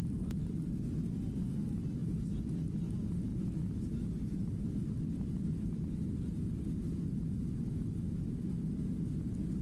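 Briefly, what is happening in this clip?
Jet airliner's engines and wheels on the runway during the take-off roll, heard from inside the passenger cabin: a steady, loud, low rumble.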